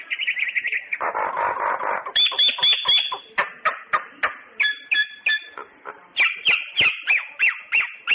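Common myna singing: a rapid, varied run of clear whistled notes and quick repeated phrases, with a harsher chattering stretch about a second in.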